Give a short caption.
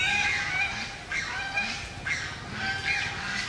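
Long-tailed macaques calling.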